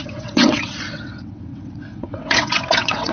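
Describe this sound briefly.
Water splashing and sloshing in a shallow tub as a hand dips in among the fish and catches one, in two bouts.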